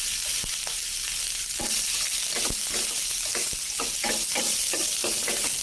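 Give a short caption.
Sliced ginger frying in hot oil in a nonstick pan.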